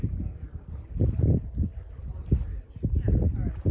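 Elk trotting through shallow lake water, an uneven series of low splashing steps.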